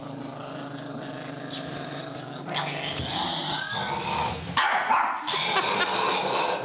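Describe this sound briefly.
Small long-haired dog growling steadily.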